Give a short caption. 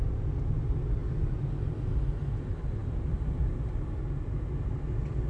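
A car driving on a tarred road, heard from inside the cabin: a steady low rumble of road and engine noise.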